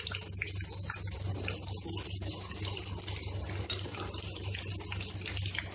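Palak pakoras (spinach and gram-flour fritters) sizzling and crackling as they deep-fry in hot oil on a high flame.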